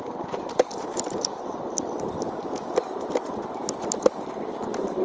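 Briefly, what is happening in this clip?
Scattered metal clicks, clinks and knocks as a small folding camping gas stove is unfolded, its pot supports swung out and a gas canister fitted, over steady wind noise.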